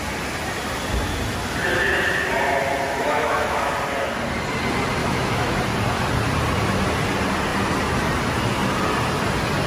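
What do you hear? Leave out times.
Steady rush of running and splashing water in an indoor water park hall, under a din of children's voices and crowd chatter.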